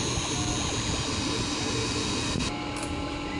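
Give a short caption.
Hobby FDM 3D printer running a print: its stepper motors give short, clipped whining tones at a few pitches as the print head moves in small steps, over a steady whir.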